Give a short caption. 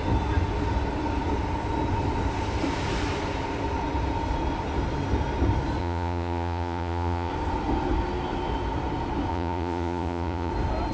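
Type R tram heard from inside the car while running along the track: steady rumbling wheel-and-rail noise under a steady whine.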